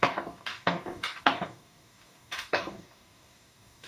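Small hard-plastic toy bombs dropping one after another out of the Cobra Condor's clear wing magazine and clacking down: a quick run of about six sharp clacks, then two more after a short pause a little past the middle.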